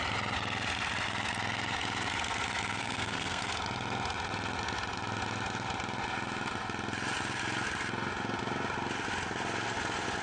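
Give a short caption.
Riding lawn mower engine, on a mower stripped down into a custom drag racer, running as the mower drives along the road.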